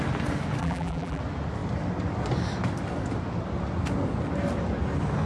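Steady low drone of a motor running in the background, with a few light clicks.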